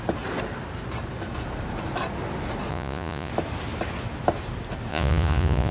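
A few light knocks and clicks over a steady background hum, then about five seconds in a low, rapid throbbing like a small engine running close by.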